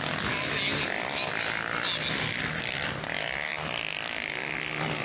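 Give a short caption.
Motocross bike engines revving up and down as riders race around a dirt track.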